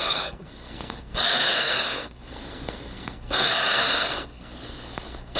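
A person blowing hard through a plastic mouthpiece to inflate a balloon, in four long hissing rushes of breath with short pauses between them for inhaling. No tone from the balloon's membrane yet: this is the inflating stage before the noisemaker is made to sound.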